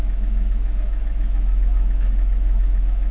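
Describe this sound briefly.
A stopped Smart car's engine idling steadily, heard from a camera mounted on the car, mostly a low rumble with a constant hum above it.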